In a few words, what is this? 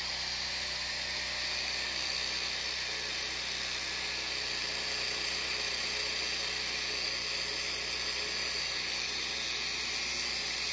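angle grinder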